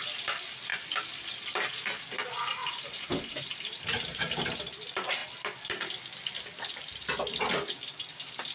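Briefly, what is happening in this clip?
Onions and garlic sizzling in hot oil in a frying pan, with a metal spatula and ladle scraping and clicking against the pan as they are stirred.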